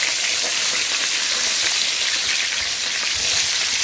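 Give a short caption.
Flour-dusted shark pieces frying in hot oil in a steel pot.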